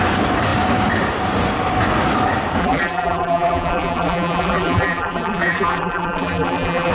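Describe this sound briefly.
Zurich Tram 2000 trams rolling past on street track, their wheels clicking and knocking irregularly on the rails.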